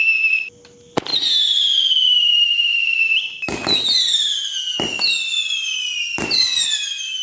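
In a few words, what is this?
firework rocket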